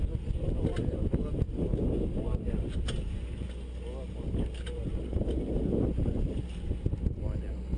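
Sportfishing boat's engine running with a steady low rumble under wind and sea wash, with faint voices of people on deck.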